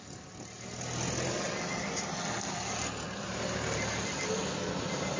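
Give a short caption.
A motor vehicle's engine running steadily.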